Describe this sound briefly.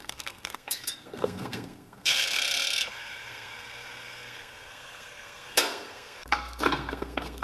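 Cobbler's hand tools at work on a leather-soled dress shoe: irregular scraping, cutting and knocking.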